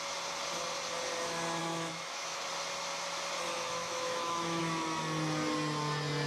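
Corded power grinder running steadily as it grinds away a lip of sheet metal inside the wheel arch so the tyre no longer rubs. Its motor pitch shifts slightly as it bears on the metal.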